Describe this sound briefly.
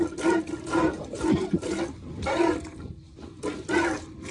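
Milk squirting by hand from a cow's teats into a stainless steel pail: a quick, steady rhythm of hissing squirts hitting the milk.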